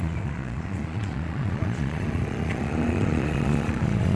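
Motor vehicle engines running close by in road traffic: a steady low engine hum that grows louder near the end.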